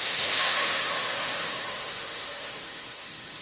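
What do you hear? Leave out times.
Water poured into a hot stainless pot of browned roux.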